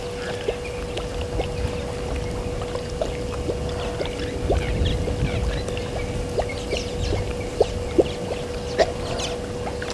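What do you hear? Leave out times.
Outdoor waterhole ambience picked up by a fixed field microphone: low wind rumble on the microphone with a steady faint hum, and scattered small clicks and ticks.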